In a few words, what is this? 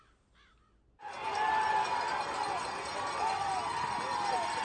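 crowd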